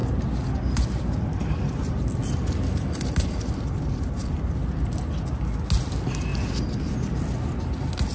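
Green chillies being picked off the plant: four short sharp snaps, about every two and a half seconds, as stems are broken or cut, over a steady low rumble.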